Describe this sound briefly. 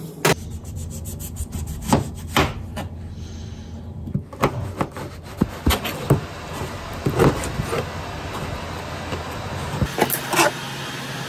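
Kitchen knife slicing through oranges and knocking against a cutting board, a dozen or so irregular sharp knocks.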